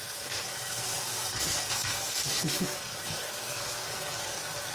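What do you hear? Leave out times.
Hand-held shower head spraying water in a steady hiss, with scattered sharp splashes and patters as the spray strikes a blue-and-gold macaw's wet feathers, a plastic bucket and the bathtub.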